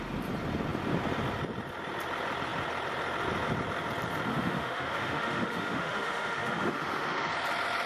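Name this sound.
truck engine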